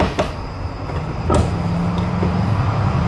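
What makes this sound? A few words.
reloading tools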